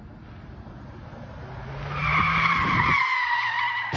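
SUV's tyres squealing as it skids through a tight turn on asphalt, a loud, steady high squeal that starts about two seconds in.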